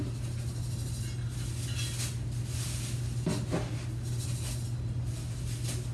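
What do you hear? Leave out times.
Cat litter being scooped with a metal scoop: the scoop scrapes through the litter and knocks against the plastic litter box a few times.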